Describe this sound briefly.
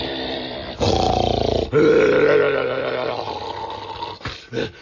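A man making long, wordless vocal sounds.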